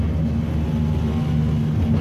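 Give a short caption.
Doppelmayr cabriolet gondola terminal machinery running: a steady, loud low hum from the bullwheel and drive, with clatters as cabins pass through the turnaround.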